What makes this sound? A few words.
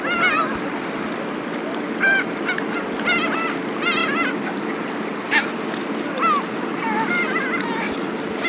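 gull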